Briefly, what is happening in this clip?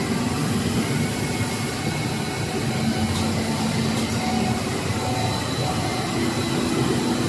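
A 1500 mm three-layer cast stretch film production line running: a steady, even machine drone with a faint high whine held over it.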